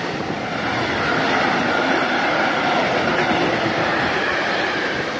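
Freight train of covered sliding-wall wagons and tank wagons passing close by: a steady, continuous rolling rumble of steel wheels on the rails.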